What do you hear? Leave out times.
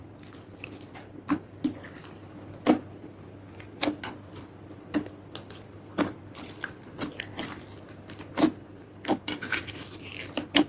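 Slime mixed with foam beads and glitter being folded and kneaded by hand in a glass dish.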